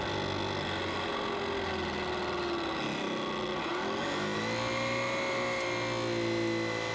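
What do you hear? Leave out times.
Electric motor and propeller of a HobbyZone Super Cub RC plane in flight, heard from an onboard camera: a steady whine over wind rush. The pitch wavers and dips.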